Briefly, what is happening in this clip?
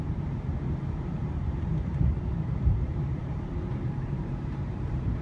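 Low, steady rumble of a tram running slowly along a street, heard from inside the car.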